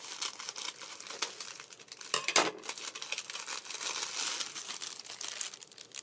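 Clear plastic packaging bag crinkling and crackling as it is handled and pulled open, with a louder crackle a little under two and a half seconds in; the crinkling thins out near the end.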